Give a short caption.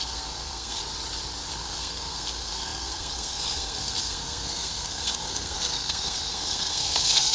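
High-pressure sewer water jet spraying.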